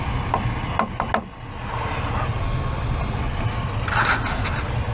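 Pickup truck engine running at a steady low idle while an aerosol is sprayed into its air intake, with a short spray hiss just after four seconds in. A few sharp clicks come in the first second and a half.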